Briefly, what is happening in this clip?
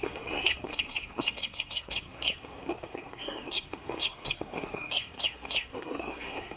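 Small birds calling.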